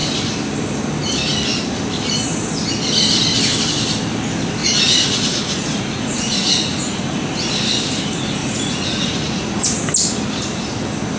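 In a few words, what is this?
animal calls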